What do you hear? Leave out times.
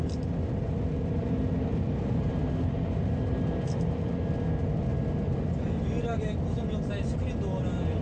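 SRT (KTX-Sancheon type) high-speed train running at speed through a tunnel, heard from inside the driver's cab: a loud, steady rumble.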